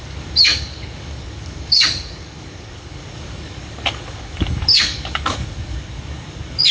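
Four short, high-pitched animal chirps, each falling sharply in pitch, spaced one to two seconds apart, with a few faint clicks between them.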